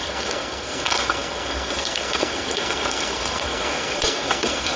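Sticks and branches snapping and knocking as they are broken and pulled away by hand: a few scattered sharp cracks, the two loudest about four seconds in.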